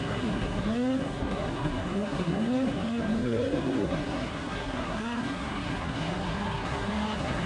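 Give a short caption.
Audi Quattro S1 rally car's turbocharged five-cylinder engine under hard acceleration, its pitch rising again and again through quick gear changes.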